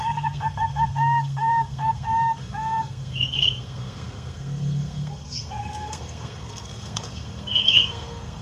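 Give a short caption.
Young Bangkok-strain zebra dove (perkutut) singing: a quick run of deep, bass-heavy cooing notes.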